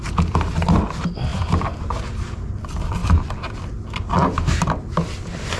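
Work-gloved hands handling and pulling old insulated wires in a wall outlet box: irregular rustling, scraping and small clicks.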